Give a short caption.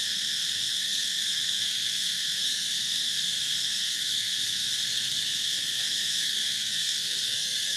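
Forest insects calling in a continuous, steady high-pitched chorus that does not change in level.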